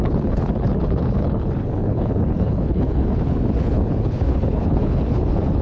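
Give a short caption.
Steady wind rush buffeting the microphone of a camera mounted on a moving car, with road noise from driving underneath.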